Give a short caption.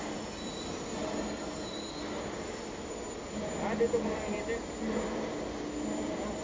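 Isuzu 3AD1 three-cylinder diesel engine running steadily.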